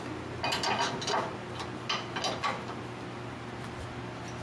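Steel tow-bar bracket clinking and knocking against the car's bolted-on mounting bracket as it is fitted by hand. A short ringing metal clink comes at the start, then clusters of sharp clinks about half a second in and again around two to two and a half seconds in, and a single knock near the end.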